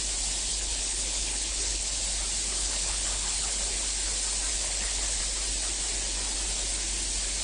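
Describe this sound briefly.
Air spray guns of an automatic painting machine hissing as they spray.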